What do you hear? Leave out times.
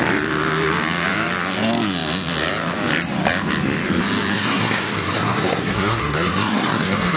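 Several motocross bikes racing, their engines revving up and down through the gears as they pass and jump, with pitches rising and falling and overlapping.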